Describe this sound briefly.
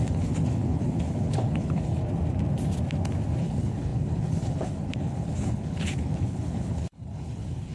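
Iveco Daily minibus heard from inside the cabin: steady engine and road rumble while driving.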